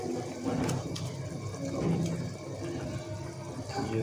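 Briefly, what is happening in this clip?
Beef pieces simmering in broth in a pan while sliced tomatoes are added.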